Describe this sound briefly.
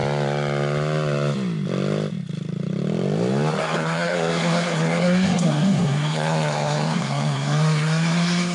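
Quad bike engine running at high revs under load on a sand hill climb, its pitch wavering with the throttle.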